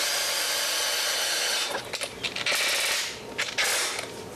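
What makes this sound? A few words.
cordless drill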